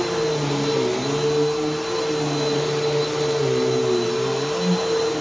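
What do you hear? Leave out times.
Upright vacuum cleaner running on carpet.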